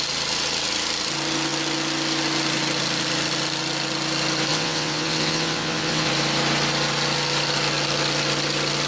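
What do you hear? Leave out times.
Engine of a Hud-Son Oscar 36 portable bandsaw mill running steadily.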